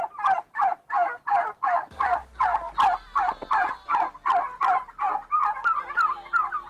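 Domestic turkeys calling in a fast, unbroken series of short calls, about three or four a second.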